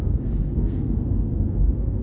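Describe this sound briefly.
Steady low rumble of a regional express train running on the rails, heard from inside the passenger carriage.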